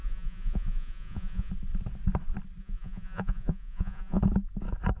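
A moving vehicle's low rumble, with frequent sharp knocks and rattles at irregular times.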